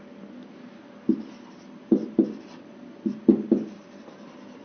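Marker pen writing on a whiteboard: about six short, sharp strokes and taps, several in quick pairs, as letters are written.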